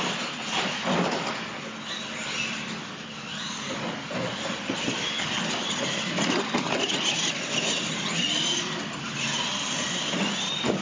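Radio-controlled monster trucks racing off the start. Their electric motors whine, rising and falling with the throttle, over the scrub and rumble of their tyres on a concrete floor.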